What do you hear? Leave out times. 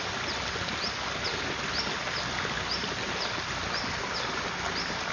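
A small stream running over rocks into a pool, a steady rush of water.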